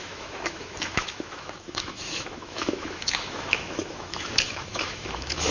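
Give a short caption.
Close-miked eating sounds: chewing and lip smacks of people eating braised dried pollack and noodles, with many small clicks from chopsticks on plates.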